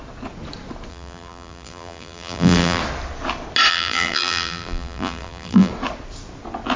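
Close-up eating sounds: a brief hiss, then a few sharp ringing clinks of a metal spoon against a ceramic plate, followed by soft chewing of a mouthful of mushroom and zucchini stir fry.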